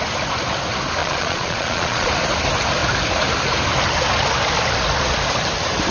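Steady rush of fast-flowing stream water churning white past a stone wall in a narrow channel.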